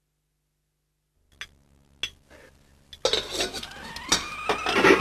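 Pots, pans and cutlery clinking and clanking: a few single clinks starting about one and a half seconds in, then a dense clatter from about three seconds in, with a tone slowly rising in pitch over it.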